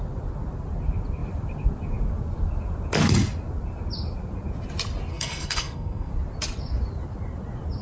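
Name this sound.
recurve bow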